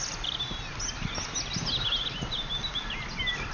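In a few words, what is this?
digging tool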